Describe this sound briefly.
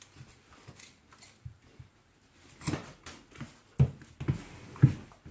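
Two dogs play-fighting.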